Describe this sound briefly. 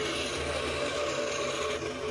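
Scroll saw running steadily, its reciprocating blade cutting through a wooden board.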